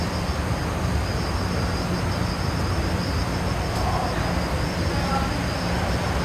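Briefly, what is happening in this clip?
Insects chirping in a steady, rapidly pulsing high trill over a constant low background rumble of outdoor ambience.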